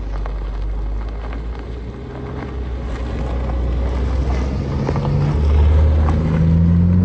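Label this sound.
car engine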